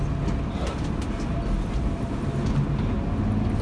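Tour bus engine running with road noise as the bus drives along, heard from on board, with a few light clicks or rattles in the first second or two.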